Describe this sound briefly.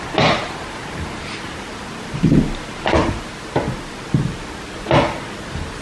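Weighted plastic chess pieces set down hard on a roll-up board over a wooden table, and the chess clock's button slapped after each move, in quick bullet-chess play.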